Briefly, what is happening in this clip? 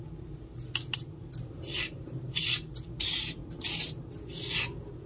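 Small stone pestle grinding and scraping in a miniature stone mortar. A run of short rasping strokes comes first.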